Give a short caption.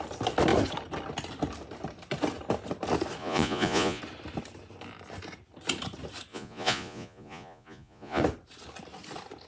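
A cardboard toy box with a clear plastic window being handled and opened by hand.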